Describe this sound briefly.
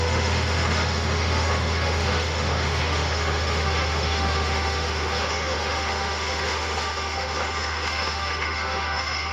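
Borewell drilling rig running steadily under load: a constant low engine drone with a continuous rushing hiss as muddy water and cuttings spray out of the bore around the drill pipe.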